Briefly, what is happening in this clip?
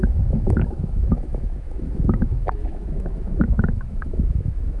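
Water heard through a camera microphone held under the river surface: a muffled low rumble with gurgles and many scattered small clicks and knocks as a hand holds a trout in the current.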